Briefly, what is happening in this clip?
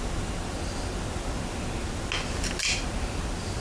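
A table knife cutting through soft chocolate fudge and clicking and scraping against a ceramic plate: a scattering of short sharp clicks.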